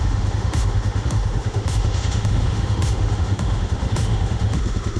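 Royal Enfield Himalayan's single-cylinder engine running under the rider, heard as a loud low rumble, settling into a quick, even thumping idle near the end.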